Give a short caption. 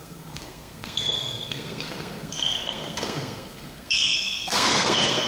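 Badminton doubles rally in a sports hall: sharp rackets striking the shuttlecock and short high squeaks of shoes on the hall floor.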